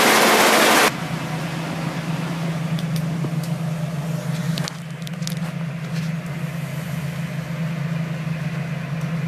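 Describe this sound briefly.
Chrysler 273 cubic-inch small-block V8 running sweetly, loud with a strong rushing noise.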